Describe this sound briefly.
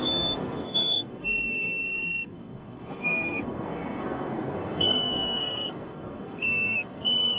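A person whistling a slow tune, one held note after another, over the steady wash of sea waves.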